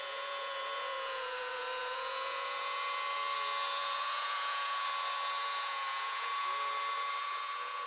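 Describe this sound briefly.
Caterpillar D6R2 bulldozer working, pushing soil: a steady mechanical whine that wavers in pitch, over engine and track noise.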